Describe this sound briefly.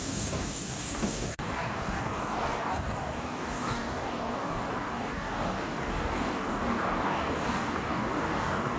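Steam locomotive passing with its train: a loud steady hiss of steam with a fast rhythmic clatter.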